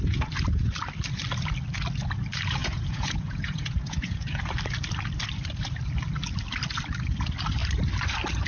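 Hands digging and scooping through wet mud and shallow water, with many irregular squelches, small splashes and dribbling water.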